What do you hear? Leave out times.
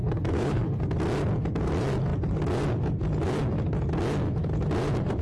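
Supercharged nitromethane V8 of an AA/FD slingshot dragster idling very loud, with a rough, pulsing beat.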